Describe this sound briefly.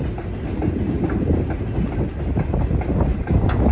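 A train running on the track, its wheels rumbling and clattering irregularly over the rails.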